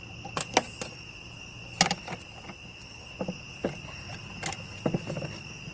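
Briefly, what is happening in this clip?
Irregular clicks and knocks of hard plastic as a screwdriver pries at the xenon HID ballast and the BMW E46 headlight housing is handled. A steady, high chirring of crickets runs underneath.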